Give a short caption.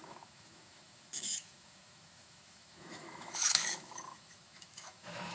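A few short handling clicks.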